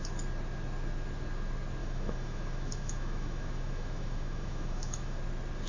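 Computer mouse button clicking faintly three times, a few seconds apart, each click a quick press-and-release pair, over a low steady electrical hum.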